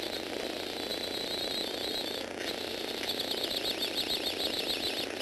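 Small electric motor whining through the plastic gear train of a motorized Lego Technic 8265 front loader. The high whine drops out briefly about halfway, then returns with a pitch that wavers rapidly up and down.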